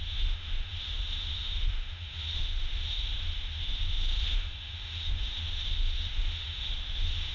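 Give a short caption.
Mountain bike riding fast down a dirt downhill trail, heard from a camera on the rider. Wind buffets the microphone with a constant rumble, and a steady high hiss of the ride sits over it.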